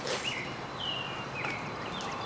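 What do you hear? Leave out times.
Outdoor ambience: a steady background hiss with small birds chirping on and off and a few short, sharp taps.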